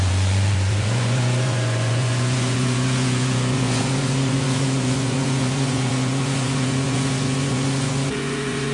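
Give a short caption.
Honda 90 hp four-stroke outboard motor opened up under throttle.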